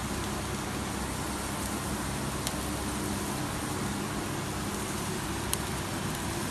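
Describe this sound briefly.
Commercial gas-and-charcoal yakitori grill running with chicken skewers cooking on it: a steady hiss and hum of burners and fan, with a few faint pops and crackles now and then.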